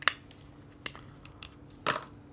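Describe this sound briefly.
A few sharp clicks and taps of a small screwdriver working at a plastic camera lens assembly.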